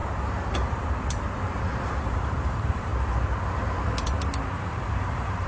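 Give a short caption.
Scattered metallic clicks and clinks of a ratcheting wrench and bolts on a brake caliper bracket as the bracket bolts are threaded in and tightened, over a steady low background hum.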